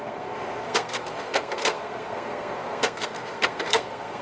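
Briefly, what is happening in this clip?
Slide projector running, its fan giving a steady hum.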